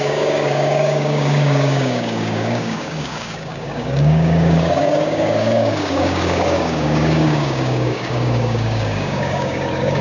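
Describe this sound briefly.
Jeep Cherokee's engine revving hard in three long surges, its pitch climbing and falling with each one, as the SUV churns through deep snow and slush. A steady rushing hiss of spinning tyres throwing up snow and water runs under it. The 4x4 is fighting for traction, barely making progress.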